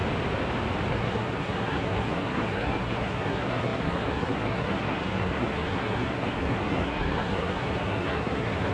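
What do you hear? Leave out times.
Waterfall: falling water in a steady, dense rush that does not change.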